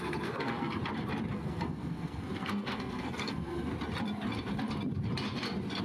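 Diesel engine of a Hitachi hydraulic excavator running steadily as it loads soil into a dump truck, with many short knocks over the engine.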